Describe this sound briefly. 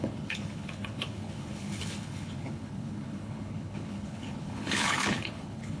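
Fast-food paper packaging rustling and crinkling as it is handled, with a few soft clicks.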